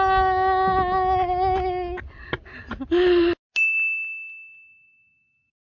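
A woman's voice holds a long sung-out note for about two seconds, with a short sung syllable a second later. About four seconds in comes a single bright notification-bell ding from a subscribe-button end card, which rings out and fades away over about two seconds.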